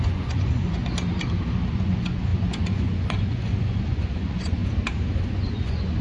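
A scattering of faint, irregular clicks from a 6 mm Allen key turning out the side stand's pivot screw, over a low steady hum.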